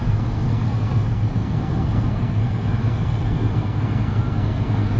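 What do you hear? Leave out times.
Komatsu PC300-8M0 hydraulic excavator's diesel engine running steadily under load as the boom, arm and bucket are worked.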